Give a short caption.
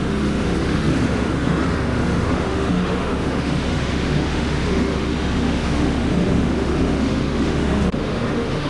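A motor engine droning steadily, with a low even hum.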